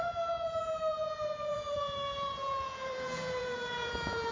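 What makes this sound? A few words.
fire truck siren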